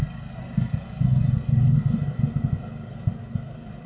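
Small motorcycles passing along the lane, a low, uneven engine rumble that swells for a couple of seconds in the middle and then fades, picked up by a security camera's microphone.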